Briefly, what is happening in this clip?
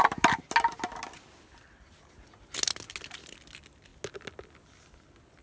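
German Shepherd puppy chewing and biting a plastic bottle, the plastic crackling and crunching in irregular bouts.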